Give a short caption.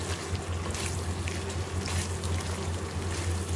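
Silicone spatula stirring and scraping thick, oily liver-and-kidney masala in a steel wok.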